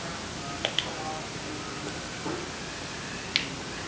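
A few faint, sharp clicks of a Wii Nunchuk controller being handled: one at the start, two close together about a second in, and one more near the end.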